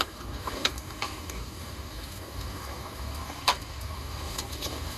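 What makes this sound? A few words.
stirring utensil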